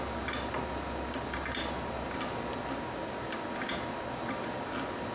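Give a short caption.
Light, irregular metallic clicks and taps of a wrench working on the CNC router spindle's collet nut, loosening the collet to free a stuck router bit. A steady low hum runs underneath.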